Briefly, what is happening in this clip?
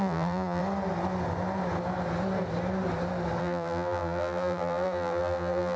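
Dodge Ram pickup's Cummins turbo-diesel engine under full load, pulling a truck-pull sled. It runs hard at a high, steady pitch that wavers.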